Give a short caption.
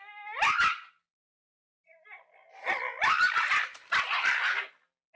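Dog barking in bursts.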